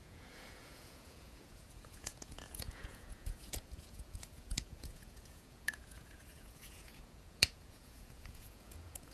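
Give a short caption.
Irregular small clicks and taps of a makeup pencil and its cap being handled close to the microphone, with some soft rustling.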